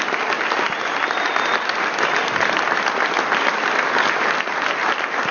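Large crowd applauding: dense, steady clapping from many hands at once.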